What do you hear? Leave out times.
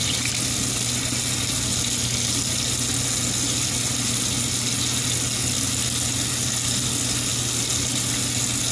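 Kitchen faucet running steadily into a stainless-steel sink as raw chicken pieces are rinsed under the stream.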